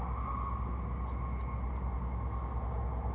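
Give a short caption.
Steady running noise of an E7/W7-series Hokuriku Shinkansen train at speed, heard inside the passenger cabin: a constant low rumble under an even rushing hiss.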